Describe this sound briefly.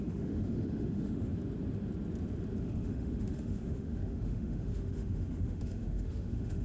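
Cabin noise of a Boeing 737 Next Generation airliner touching down and rolling out.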